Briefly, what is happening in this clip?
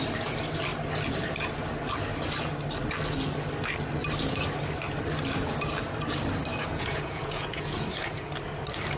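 A metal spoon stirring yogurt into ground radish chutney in a stone mortar: wet stirring with many irregular clicks and scrapes of the spoon against the stone.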